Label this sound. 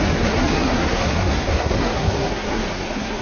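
ocean waves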